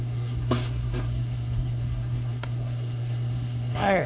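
A few faint clicks and taps from a salt-and-pepper shaker being shaken over a bowl of raw meatloaf mix, over a steady low hum.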